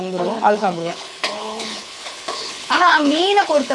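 Fish curry sizzling in a large pot on a gas stove, a metal ladle stirring it, with a woman's speaking voice over it for much of the time.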